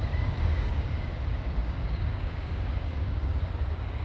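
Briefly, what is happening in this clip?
Twin-engine jet airliner's engines running up on the runway.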